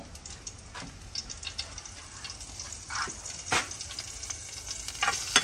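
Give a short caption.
Kitchen preparation sounds: scattered clicks and clatter of utensils.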